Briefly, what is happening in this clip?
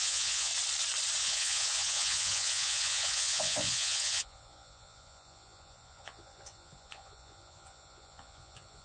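Sliced duck breast frying in hot oil in a skillet: a steady sizzle with occasional sharp clicks and knocks.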